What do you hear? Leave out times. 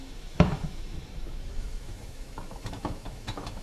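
Kitchen handling noises: about six sharp clicks and knocks of utensils and cookware.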